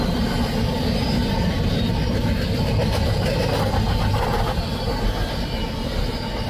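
Container-carrying well cars of a freight stack train rolling past: the steady, loud run of steel wheels on the rails.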